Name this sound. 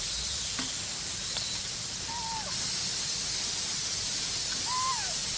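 animal call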